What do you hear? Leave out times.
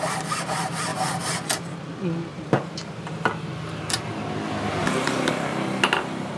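Sandpaper rubbing on a small turned wooden handle in quick back-and-forth strokes, with scraping and clicks as the wood is worked by hand.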